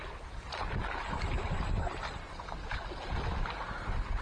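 Sea washing against the rocks below, with wind rumbling on the microphone. Faint clicks and rustles come from hands wrapping a peeled crab bait onto a hook with bait elastic.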